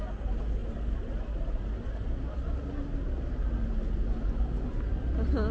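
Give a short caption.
Busy city street ambience: a crowd of pedestrians talking over a steady low rumble of traffic.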